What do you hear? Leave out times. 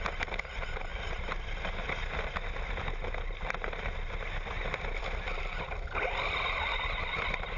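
Traxxas Bandit RC buggy with a brushless motor driving over dirt: a rushing noise of motor and tyres on the ground.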